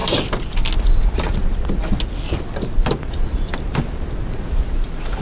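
A string of sharp knocks and clatters over a steady low rumble.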